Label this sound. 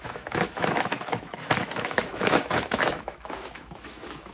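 plastic bag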